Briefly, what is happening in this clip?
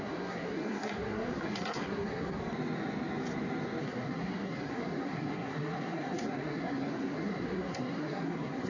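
A steady machine drone with several held tones in it, broken by occasional sharp clicks and knocks.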